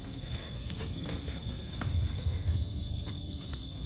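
Steady high-pitched chorus of night insects, several even tones held throughout, with a few soft low thuds about two seconds in.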